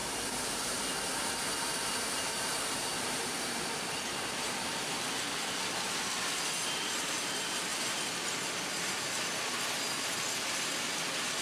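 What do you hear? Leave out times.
Freight train of loaded open coal wagons rolling past, a steady rumble and rattle of wheels on the rails.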